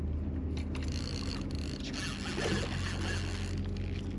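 A steady low engine drone runs through. A hiss rises over it from about a second in until near the end.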